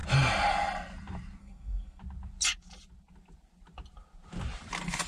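Small handling noises from test leads and wiring at a connector: a brief rustle, one sharp click about two and a half seconds in, a scatter of faint ticks, and more rustling near the end.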